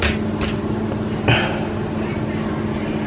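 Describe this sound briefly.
Aluminium foil on a baking tray being handled.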